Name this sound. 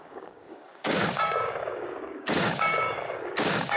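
rifle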